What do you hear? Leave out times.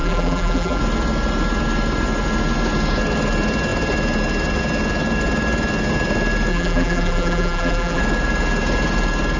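Aérospatiale SA 341F Gazelle helicopter running on the ground with its rotor turning.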